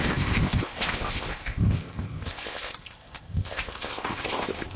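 Hooked redfish thrashing and splashing at the surface beside a kayak, in irregular bursts, with wind rumbling on the microphone.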